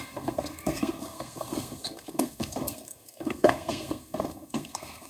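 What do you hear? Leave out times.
Wooden spoon stirring thick, slimy okra ogbono soup in a metal pot: irregular wet squelches and sloshes, with a couple of sharp knocks of the spoon against the pot.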